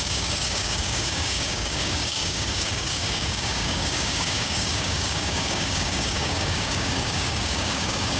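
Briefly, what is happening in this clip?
Freight train of open-top wagons rolling past, wheels clicking over rail joints.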